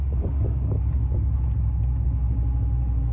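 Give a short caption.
Ford Escort Mk6 engine and road noise heard from inside the cabin while driving.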